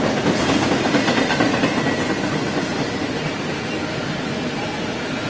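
Double-stack intermodal freight train's loaded container well cars rolling past steadily, wheels rumbling on the rails with a faint thin high squeal. It grows slightly quieter in the second half.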